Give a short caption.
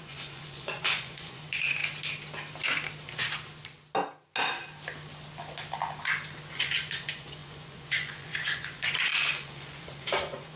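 Raw eggs being cracked one after another into a glass bowl: sharp taps and clinks against the glass, the crackle of shell being pulled apart, and eggs dropping into the bowl, with a few louder knocks among them.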